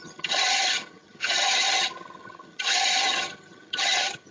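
Sewing machine stitching beaded lace onto fabric with a single-sided foot, run in four short faint bursts of about half a second with brief pauses between.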